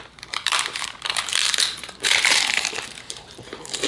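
Crisp hard taco shell crunching as it is bitten and chewed, in several crackly bursts from about half a second to three seconds in.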